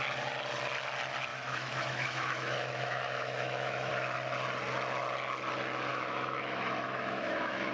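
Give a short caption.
Piston engines of several Supermarine Spitfires running in a low formation flypast: a steady, loud drone, with engine notes shifting in pitch as aircraft pass.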